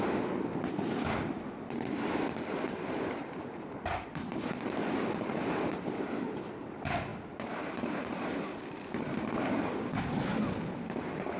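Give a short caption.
Fireworks going off: a dense, unbroken crackle of rapid pops with frequent louder sharp bangs throughout.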